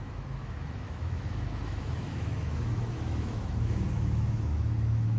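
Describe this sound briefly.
A motor vehicle passing on a city street.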